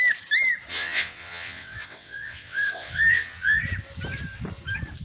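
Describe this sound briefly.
Puppy whimpering.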